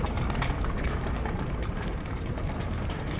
L'ambiance de la Rue Croix d'Or à Chambéry un samedi après midi, fanfare Place St Léger.